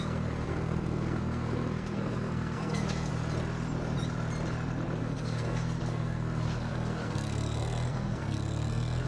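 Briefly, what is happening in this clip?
Diesel engine of farm machinery running steadily.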